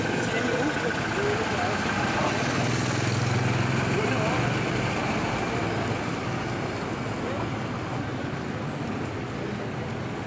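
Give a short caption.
Cars and pickups driving past on a street.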